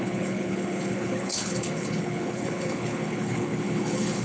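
Automatic car wash heard from inside the car: water and foam sheeting over the windshield and body under a steady mechanical hum, muffled through the car. A single sharp knock about one and a half seconds in.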